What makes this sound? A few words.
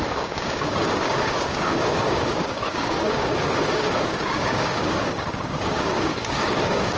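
ambience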